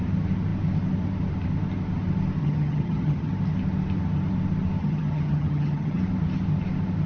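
Steady low hum of a running machine in the room, unchanging throughout, with a few faint light ticks.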